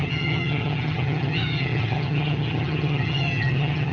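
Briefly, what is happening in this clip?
A cat meowing repeatedly.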